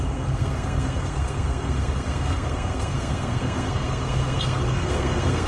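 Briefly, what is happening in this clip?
Steady low rumble of background noise.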